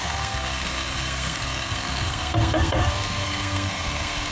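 Soaked dried beans and garlic sizzling in hot oil in a pan while being stirred, with three quick knocks of the stirring spoon against the pan about two and a half seconds in.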